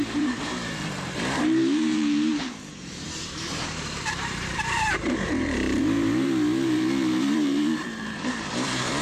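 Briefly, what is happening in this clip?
Off-road racing dirt bike engines at full throttle.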